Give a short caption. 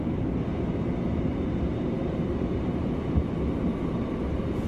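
Steady rumble of steel wheels on rail inside a Seoul Subway Line 8 train car running through a tunnel, with a faint steady whine from the train's IGBT inverter traction drive.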